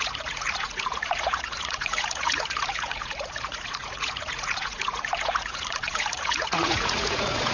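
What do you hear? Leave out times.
River water splashing and trickling close by as someone bathes and washes a cloth in it, a dense patter of small drips and splashes.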